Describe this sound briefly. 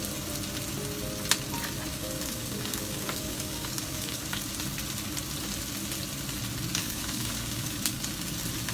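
Diced onion and garlic sizzling steadily in hot olive oil in a nonstick frying pan, with a few sharp clicks along the way.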